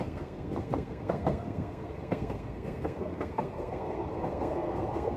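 Passenger train running along the track: a steady rumble with irregular clicks and knocks of the wheels over the rail joints, growing a little louder in the second half.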